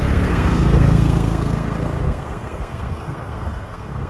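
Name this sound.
vehicle engine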